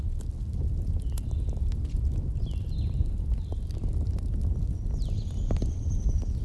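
Wood fire in a fireplace crackling faintly, with scattered sharp pops over a steady low rumble. Short high chirps recur about once a second.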